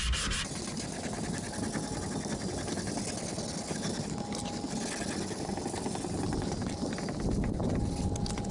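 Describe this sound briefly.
Wet sandpaper, 800 grit, rubbed by hand over a matte, weathered plastic headlight lens in fast back-and-forth strokes, abrading off the rough, clouded surface.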